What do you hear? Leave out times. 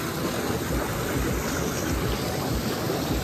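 Whirlpool bathtub jets churning the water in a steady rush, with a low rumble underneath and the tap pouring into the tub.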